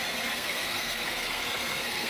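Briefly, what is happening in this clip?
Band sawmill running steadily, its motor and blade making an even mechanical noise with a steady high whine.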